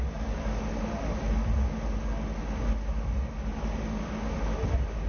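Wind noise from a cooling fan's airstream blowing across the microphone: a loud, steady, buffeting rumble with a faint steady hum under it.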